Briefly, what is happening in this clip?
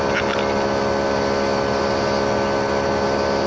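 9,000 BTU inverter ductless mini split's outdoor unit running, a steady hum with several fixed tones from the compressor and condenser fan.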